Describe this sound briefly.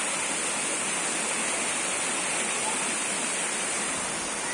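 Steady rush of a tall waterfall plunging over stepped rock ledges.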